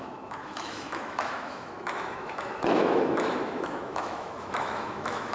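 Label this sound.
table tennis ball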